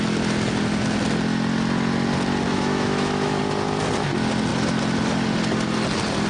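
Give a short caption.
Motorcycle engine at full track speed, its pitch rising under acceleration and stepping abruptly at gear changes several times, over a steady rush of wind.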